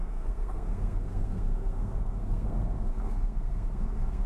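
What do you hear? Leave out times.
Porsche Cayman's engine and road noise heard from inside the cabin.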